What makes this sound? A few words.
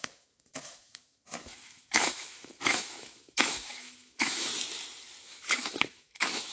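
hoe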